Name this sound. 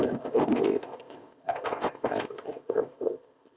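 handling noise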